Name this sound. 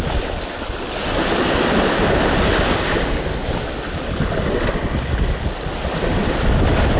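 sea waves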